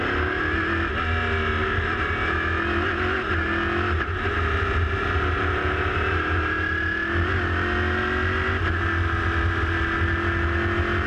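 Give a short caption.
Chevrolet V8 of an LMPC prototype race car, heard from the open cockpit. It revs up through the gears, with the pitch climbing and dropping back at each shift, and falls away with downshifts under braking before pulling hard again.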